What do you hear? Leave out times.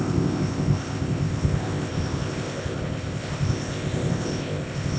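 Dump truck's diesel engine running in low gear as it climbs a rutted mud road: a steady low engine drone.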